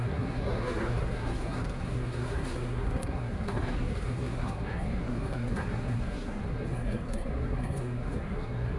Taoyuan - Checkout
in the Convenience stores, Sony PCM D50 + Soundman OKM II